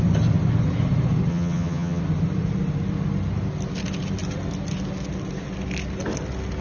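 A motor vehicle engine running as a low, steady rumble that slowly fades. Brief crackles of paper as the sheets are folded around a shawarma roll come about four and six seconds in.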